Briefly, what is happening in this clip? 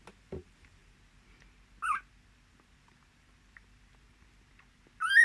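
Miniature Australian Shepherd puppies squeaking.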